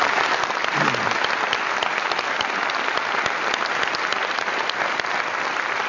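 Audience applauding steadily, many hand claps blending into one even sound.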